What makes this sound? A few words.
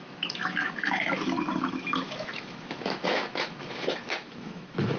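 clicks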